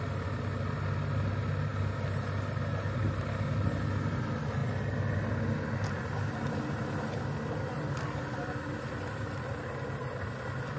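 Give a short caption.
Radio-controlled excavator's motors running with a steady hum as it digs and swings its boom.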